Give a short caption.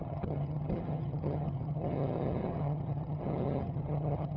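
Dirt bike engine running loud and close.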